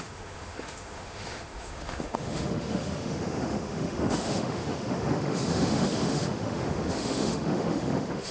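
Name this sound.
spray can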